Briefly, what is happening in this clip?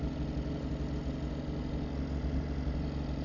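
Carbureted engine of a 1949 White WB-20 tow truck idling steadily, running evenly with its carburetor jet opened up after long storage.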